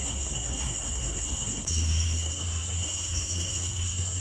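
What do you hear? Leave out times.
Steady high-pitched singing of insects, several overlapping tones that run on without a break.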